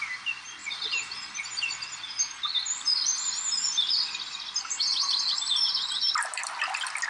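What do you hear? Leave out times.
Several small songbirds chirping and singing, with short high calls and trills overlapping.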